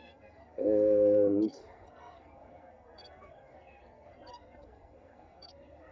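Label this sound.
outdoor ambience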